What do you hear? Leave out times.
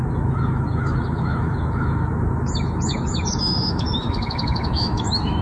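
Steady low rumble of far-off diesel freight locomotives not yet in sight.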